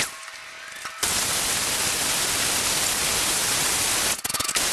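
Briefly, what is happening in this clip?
Random orbital sander sanding an end-grain jarrah and karri cutting board.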